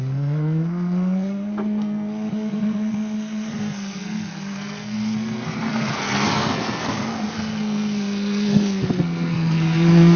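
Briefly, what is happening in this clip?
Car engines revving hard as two cars launch from a standstill.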